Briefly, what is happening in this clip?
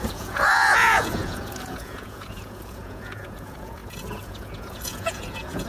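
A flock of house crows cawing.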